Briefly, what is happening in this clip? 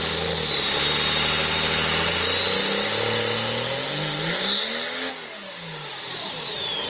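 Diesel pickup truck doing a burnout: engine held at high revs with the rear tyres spinning, amid crowd chatter. After a cut, another diesel engine runs steadily with a thin high turbo whine that slowly climbs.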